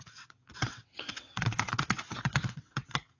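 Typing on a computer keyboard: a run of key clicks, sparse at first, quick and dense through the middle, then a few last strokes that stop just before the end.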